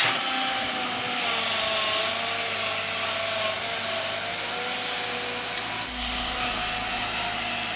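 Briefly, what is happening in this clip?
Caterpillar 312B hydraulic excavator's diesel engine running steadily under working load, with a hydraulic whine that slowly shifts in pitch as the boom and bucket move.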